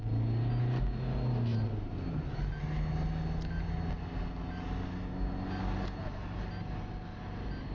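A motor vehicle's engine running steadily close by, its pitch shifting about two and a half seconds in. A faint short beep repeats about once a second.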